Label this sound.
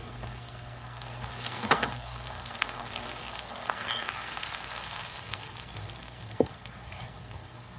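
sizzling butter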